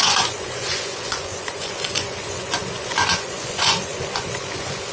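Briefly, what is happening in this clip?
Small screws being driven by hand into a metal drive adapter plate with a precision screwdriver: scattered light metallic clicks and ticks of the screwdriver bit and screws on the metal.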